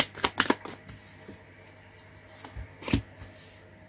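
A deck of oracle cards handled and shuffled by hand, with a quick run of card flicks in the first second. A couple of taps about three seconds in come as cards are laid down on the table.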